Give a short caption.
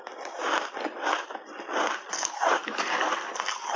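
Close-miked crunching and chewing of frozen ice chunks coated in milk powder: a dense, irregular run of crunches as the ice is bitten and ground between the teeth.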